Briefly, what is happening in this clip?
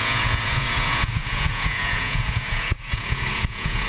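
Modified 196cc Honda GX200 single-cylinder four-stroke kart engine at racing speed, its pitch climbing as it revs up on the straights and falling away into the corners several times. Heavy wind buffeting on the onboard microphone.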